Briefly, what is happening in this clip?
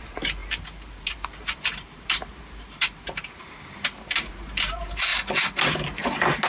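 Small metal nuts and bolts clinking and rattling as nuts are fitted by hand onto the bolts holding a droid's leg on, with sharp clicks and light knocks of parts being handled.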